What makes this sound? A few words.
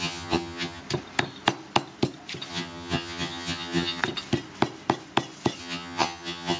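mortar and pestle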